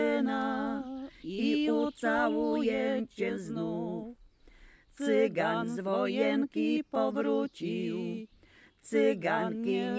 Loryniec - Piosenka o Cyganie
Piosenka nagrana w ramach projektu : "Dźwiękohistorie. Badania nad pamięcią dźwiękową Kaszubów".